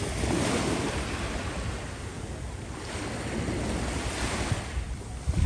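Small waves washing in and lapping around the shallows, swelling and ebbing, with wind buffeting the microphone that is strongest as a low rumble near the end.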